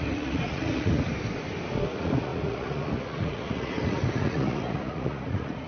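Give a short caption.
Road traffic: motor vehicles running past in a dense, steady rumble.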